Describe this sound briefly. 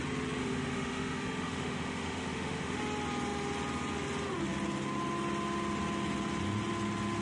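Engines of heavy crane trucks running steadily under load while hoisting an overturned tanker.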